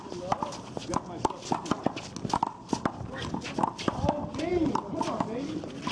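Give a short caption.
One-wall handball rally: a small rubber ball slapping sharply and often off players' hands, the wall and the hard court, with the quick footsteps of players running.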